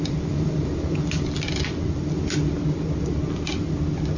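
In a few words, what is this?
sprinkled nuts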